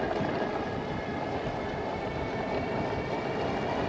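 Mokwheel Scoria electric bike riding along a concrete path: steady tyre rumble over the surface and wind buffeting the microphone, with a faint steady whine from the motor.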